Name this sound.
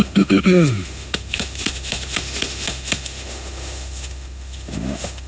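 dirt sifter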